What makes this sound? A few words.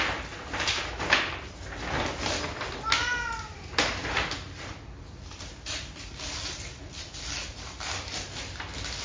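wrapping paper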